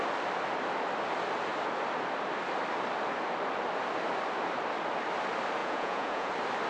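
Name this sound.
river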